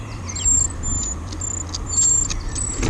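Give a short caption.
Eurasian treecreeper nestlings begging at the nest.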